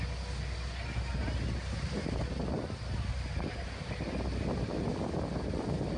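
Wind buffeting the microphone aboard a moving tour boat, over the steady drone of the boat's engine and water rushing along the hull.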